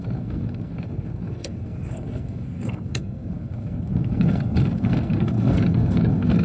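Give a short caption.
Car driving on a dirt road, heard from inside the cabin.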